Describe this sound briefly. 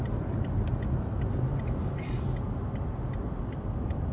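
Steady road and engine noise heard inside a Toyota Tacoma pickup's cab while it tows a travel trailer at highway speed.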